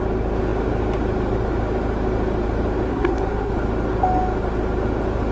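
Steady low background rumble with a faint hum, broken by one faint click about three seconds in and a short faint note a little after four seconds in.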